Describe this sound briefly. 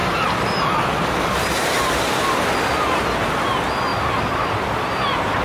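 A flock of gulls calling.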